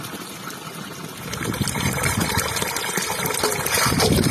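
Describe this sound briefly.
Spring water running from a pipe and splashing, with vegetables being washed by hand in a metal basin in the flowing water.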